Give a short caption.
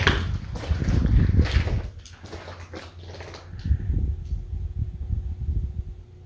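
Footsteps crunching on loose gravel and rubble.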